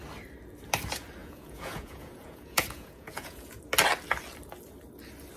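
A metal fork clinking and scraping against a white ceramic mixing bowl while stirring soaked bread pieces. There are about five sharp clinks at uneven intervals, two of them close together about three and a half seconds in.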